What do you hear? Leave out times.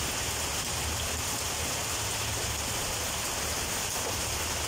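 Heavy rain falling steadily on leaves and roofs, an even hiss with a few close drops ticking.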